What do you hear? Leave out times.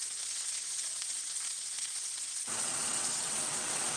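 Blackening-seasoned permit fillets sizzling as they sear in vegetable oil in hot cast iron skillets.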